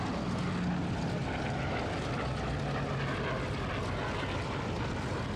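Merlin-engined World War II propeller aircraft flying past with a loud, steady engine drone. Its low engine note drops a little in pitch about a second in.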